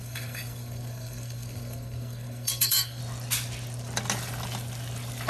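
Chicken curry simmering and sizzling in a nonstick frying pan over a steady low hum, with a few sharp loud clinks about two and a half seconds in and lighter knocks after, as a silicone spatula starts stirring the chicken against the pan.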